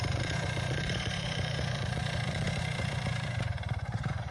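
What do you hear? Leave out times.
Trials sidecar outfit's motorcycle engine running across grass, the revs rising and falling as it is ridden.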